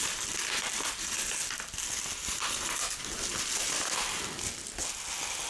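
Yellow paper mailer envelope being crumpled and torn open, with the bubble wrap inside crinkling as the package is pulled out. The crinkling comes in uneven bursts about a second apart and dies down near the end.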